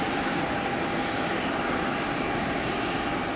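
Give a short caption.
Aircraft engines running with a steady rush of noise.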